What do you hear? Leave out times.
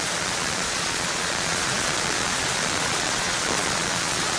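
Steady, even rush of a river running beside the campsite.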